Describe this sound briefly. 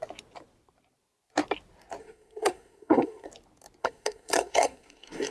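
Cut-up plastic bottles being handled: irregular light clicks, clacks and crinkles of thin plastic.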